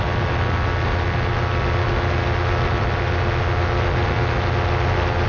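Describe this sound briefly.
Paramotor engine and propeller running steadily in flight, heard close up from the pilot's harness: an even, unchanging drone with a strong low hum.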